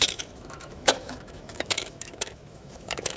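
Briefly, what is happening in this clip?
Hand back saw cutting through hardwood strip flooring with quick, even strokes, trimming overlapped strip ends by hand.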